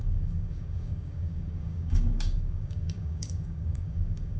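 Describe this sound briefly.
Plastic Lego bricks being handled and snapped together.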